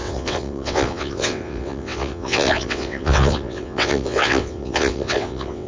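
A Beagle-Chihuahua mix dog biting and snapping at bubbles in a plastic tub of water: irregular wet splashes and mouth snaps, with one louder thump a little past the middle.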